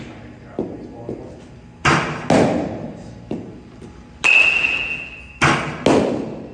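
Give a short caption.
Baseballs pitched and caught in a catcher's mitt.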